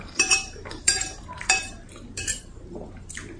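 Metal fork clinking and scraping against a plate of pasta, eight or so sharp clinks, each with a short ring, in an uneven rhythm over about four seconds.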